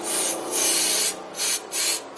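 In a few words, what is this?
spray can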